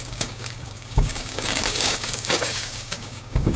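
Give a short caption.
Plastic wrapping being torn open and crumpled on a cardboard trading-card box, with the box handled: a run of crinkles, tearing and small knocks.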